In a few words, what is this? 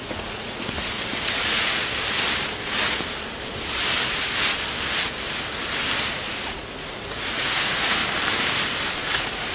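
dry fern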